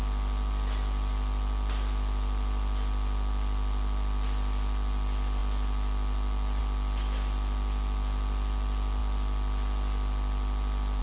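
Steady electrical hum with a buzz of overtones and a light hiss, unchanging in level and pitch.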